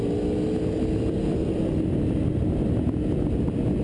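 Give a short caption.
Aprilia Tuono V4R's V4 engine heard from an onboard camera at riding speed.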